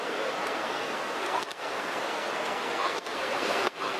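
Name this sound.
ocean waves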